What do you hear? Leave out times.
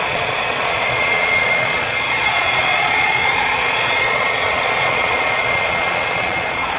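Handheld hair dryer running steadily, a constant high whine over its rush of air, the air sound shifting as it is moved about. It is blowing wet acrylic paint across a canvas in a Dutch pour blowout.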